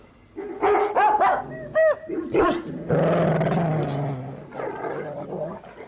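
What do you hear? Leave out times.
Dogs barking and yipping in a run of short calls, some rising and falling in pitch.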